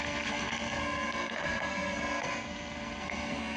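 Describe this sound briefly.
Wrecker tow truck's engine running steadily with a constant hum, under irregular scraping, crunching and cracking as the overturned car is winched over the pavement.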